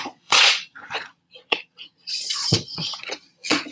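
Handling knocks as a straight edge is picked up and laid against a cardboard rocket body tube on a wooden table. A sharp clack comes about half a second in, a brief scraping rustle and a thump come midway, and a few lighter clicks follow.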